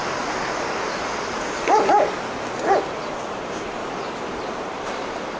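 A dog barking: two quick barks about one and a half seconds in, then one more a second later, over a steady background hiss.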